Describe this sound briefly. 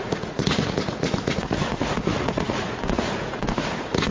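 Professional fireworks display: a continuous barrage of aerial fireworks launching and bursting, many sharp bangs in quick succession.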